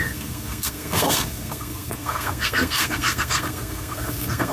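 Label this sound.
glue stick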